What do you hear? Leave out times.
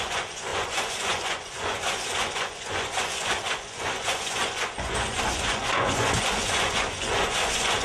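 Water dripping and splashing from wet skeins of yarn lifted on a stick over a hot vat: a dense, irregular patter.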